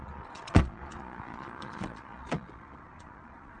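BMW X6 car door being handled and shut: one loud thud a little under a second in, with a few lighter clicks and knocks around it, over steady background noise.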